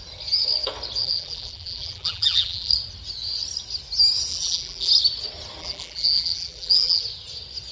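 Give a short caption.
House martins and common swifts calling around the nests and nest boxes under the eaves. Many short, high chirps come in quick runs.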